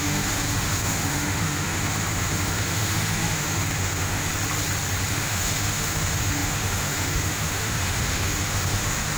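Fountain jets spraying and splashing steadily into a pond, over a steady low mechanical hum.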